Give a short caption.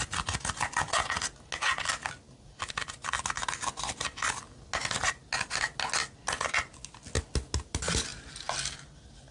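A metal-tipped tool scraping and digging pressed eyeshadow out of a plastic palette.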